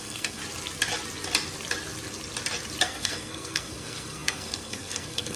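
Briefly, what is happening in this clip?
Chopped onions sizzling as they fry in hot oil in a saucepan.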